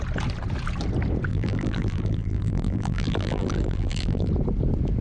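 Wind rumbling on the microphone, with water lapping and small splashes against a kayak hull and scattered light ticks.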